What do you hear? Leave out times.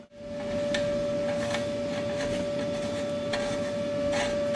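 Light, scattered taps and scrapes of hands working on the metal exhaust pipe and the oxygen sensor's cable, over a steady high-pitched hum.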